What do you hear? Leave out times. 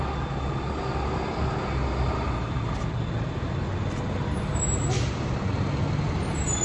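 City street traffic, a continuous low rumble. Short hisses of a heavy vehicle's air brake cut through it.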